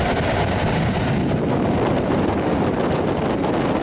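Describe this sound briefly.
Passenger train running, heard from a carriage window: wheels clattering over the rail joints.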